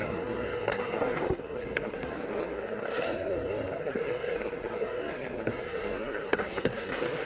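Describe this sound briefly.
Ice hockey heard from inside the goal net: skate blades and goalie pads scraping the ice.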